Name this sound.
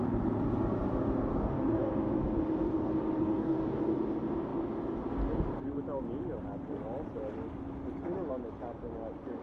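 boat engine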